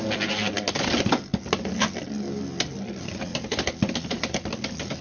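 Two Beyblade X spinning tops, Dran Buster and Rhino Horn, whirring in a plastic stadium and clashing again and again, a rapid run of sharp clicks and knocks over a steady spinning whir.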